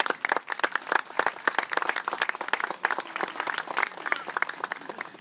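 A group of people applauding, with individual hand claps distinct. It breaks out at once and stops near the end.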